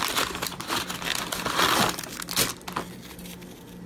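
Plastic wrapper and tray of an Oreo cookie package crinkling as a hand digs cookies out, in uneven bursts that are loudest about two seconds in and die down near the end.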